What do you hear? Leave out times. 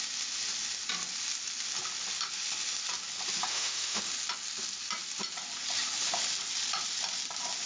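Sliced onions sizzling in a hot nonstick frying pan while wooden chopsticks stir them, tapping and scraping against the pan many times.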